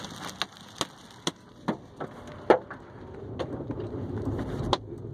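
Large hailstones striking a car's body and glass, heard from inside the car: irregular sharp knocks about two a second over a steady hiss of falling hail.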